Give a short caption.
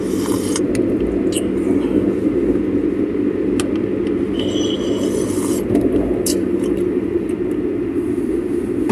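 A car driving.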